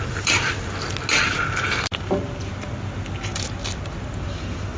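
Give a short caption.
Frogs being skinned and gutted by hand.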